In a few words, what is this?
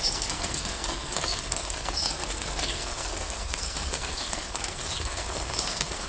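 rain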